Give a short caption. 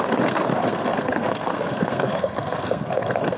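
A 4x4's engine running at low revs.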